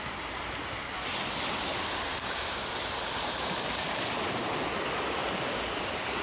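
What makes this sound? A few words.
ocean waves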